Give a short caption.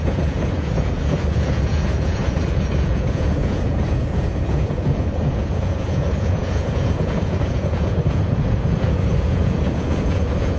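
Freight train's container wagons rolling past close by: loud, steady noise of steel wheels on the rails, with clickety-clack over the rail joints.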